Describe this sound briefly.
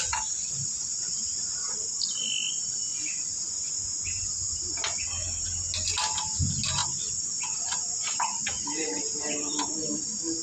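A steady high insect trill, cricket-like, over a few sharp metal clicks from a wrench and parts being handled on a Nissan engine's exposed valve gear.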